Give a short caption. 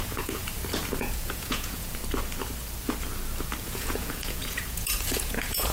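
A man chewing a mouthful of chunky canned soup with burger meat and vegetables: faint, quick mouth clicks throughout.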